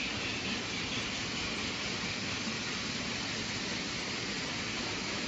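O gauge toy trains running on three-rail tubular track: a steady rolling rumble and clatter of metal wheels on the rails.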